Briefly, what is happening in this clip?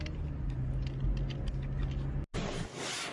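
Steady low engine and road hum inside a moving car, with a scatter of light ticks.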